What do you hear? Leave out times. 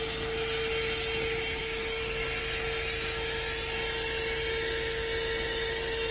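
Handheld 150-watt 12-volt car vacuum cleaner running steadily, a high motor whine over the rush of suction as its nozzle works over a dusty floor mat.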